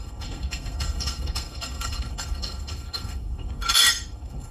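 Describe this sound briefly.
Light irregular metallic clicks and taps as new spark plugs are handled and started into the cylinder head by hand.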